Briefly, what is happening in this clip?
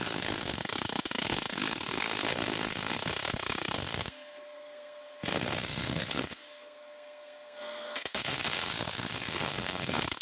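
TIG welding on an exhaust tube.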